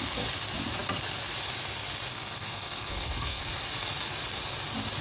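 Marinated meat sizzling on a hot grill grate, a steady high hiss, with a single light click about a second in.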